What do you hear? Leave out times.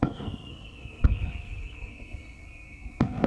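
Aerial fireworks shells bursting overhead.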